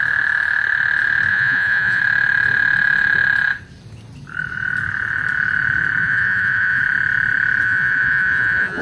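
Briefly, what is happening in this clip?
Frogs trilling.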